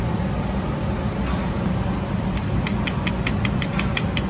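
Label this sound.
chopsticks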